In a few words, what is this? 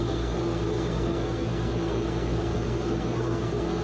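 ice cream spatula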